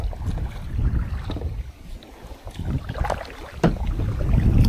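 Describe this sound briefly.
Kayak paddle strokes splashing in river water, with wind rumbling on the microphone.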